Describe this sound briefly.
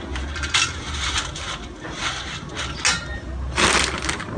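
Bundle of dry thin wheat noodles rustling and crackling as hands pull the strands apart on a steel tray, with several sharp crackles standing out.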